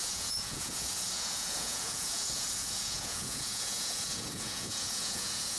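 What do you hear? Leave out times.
BR Standard 5MT 4-6-0 steam locomotive venting steam from low down beside its cab, a loud steady hiss over a low rumble.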